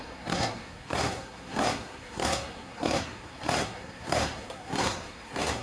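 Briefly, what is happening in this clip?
Horizontal milling machine running, its arbor-mounted milling cutter cutting a steel block.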